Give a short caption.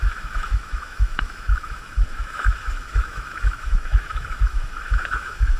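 Shallow seawater sloshing and gurgling as a person wades through it, with a fast, uneven run of low knocks and a few sharp clicks.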